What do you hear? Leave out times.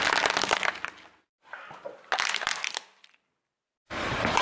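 A car tyre rolling over and crushing objects, heard in three short separate takes.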